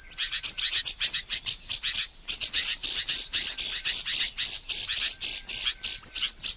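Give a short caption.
Small songbirds chirping and twittering without pause: a dense run of sharp high ticks and chirps.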